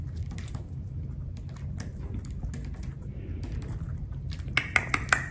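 Quaker parrot biting and picking at a red bell pepper with its beak: faint, irregular small clicks and crunches, with a quick cluster of louder, sharper ones about four and a half seconds in.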